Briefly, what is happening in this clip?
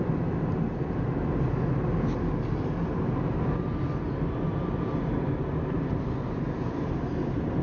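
Steady road noise of a moving car heard from inside the cabin: a deep, even rumble of tyres and engine at cruising speed.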